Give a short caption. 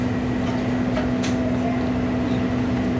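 Steady mechanical drone of a fishing boat's onboard machinery running while docked: a constant hum over a low rumble, with a few faint clicks.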